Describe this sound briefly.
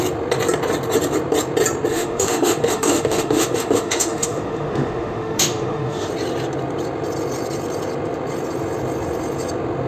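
Metal cutlery clinking and scraping against a bowl as a beaten egg and vegetable mixture is stirred and scraped out into a stainless steel pan.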